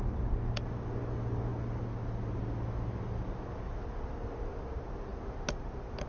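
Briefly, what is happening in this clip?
Steady low hum and rumble like a small motor or wind on the microphone, with three sharp clicks.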